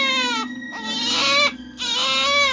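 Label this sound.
baby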